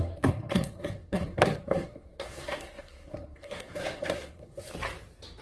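Metal wire whisk beating a thick cornmeal cake batter in a plastic bowl, mixing in the baking powder: a steady run of short scraping strokes, about three a second.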